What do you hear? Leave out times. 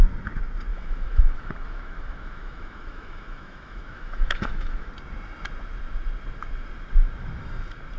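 Ocean surf washing on the beach, a steady rush with a low rumble.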